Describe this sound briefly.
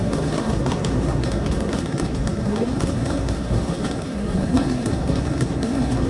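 Gas-shielded flux-cored arc welding with ESAB Dual Shield wire: the arc crackles steadily and without a break through a long continuous bead.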